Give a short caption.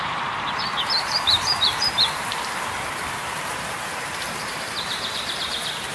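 Birds chirping in two quick runs of short calls over a steady outdoor hiss.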